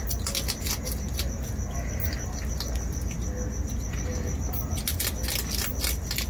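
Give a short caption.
A cricket trilling steadily at a high pitch, with scattered sharp clicks and crunches from skunks eating dry food out of bowls.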